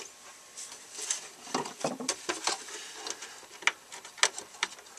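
Small plastic clicks and rattles of fingers working a fan cable's latched plug on a computer motherboard, squeezing its clip while the plug stays stuck. Sharper clicks come near the end.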